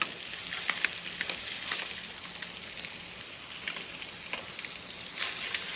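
Blackened mangrove snapper fillets sizzling in hot olive oil in a skillet, a steady hiss with frequent sharp crackles and pops, slowly softening as the fillets are lifted out of the pan.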